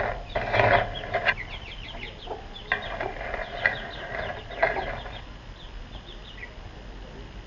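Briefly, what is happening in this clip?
Chickens clucking.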